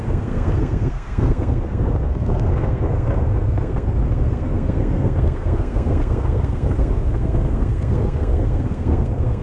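Strong, steady wind buffeting the microphone of a camera riding along at road-race speed on a bicycle, a loud low rumble.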